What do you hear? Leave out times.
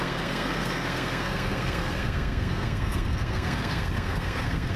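Case backhoe loader's diesel engine running under load as it pushes a steel shipping container across the dirt.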